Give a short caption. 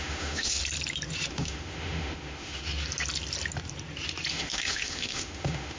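Slime and soft putty being squeezed, pressed and kneaded by hand at close range: wet, sticky squishing and crackling that changes from clip to clip.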